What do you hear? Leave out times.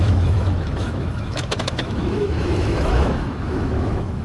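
Forklift engine running as the forklift pulls away.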